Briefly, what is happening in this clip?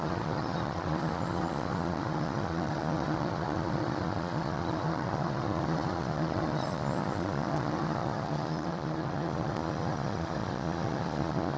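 Steady drone of distant traffic with a constant low hum, and a few faint quick high chirps.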